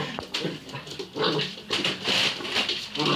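Labrador puppy vocalizing in several short bursts, with a sharp knock about half a second in.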